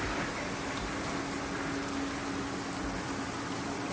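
Jetted bathtub's jet pump running with a steady hum, the jets churning the tub water.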